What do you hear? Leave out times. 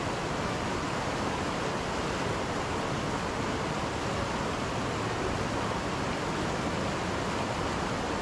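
Steady rushing of white-water rapids, a dense unbroken roar of churning river water.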